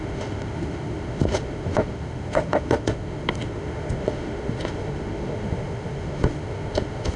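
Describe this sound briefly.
Kitchen knife slicing a peeled melon into chunks, each stroke ending in a sharp click of the blade against the cutting board, in an irregular series of dozens of clicks.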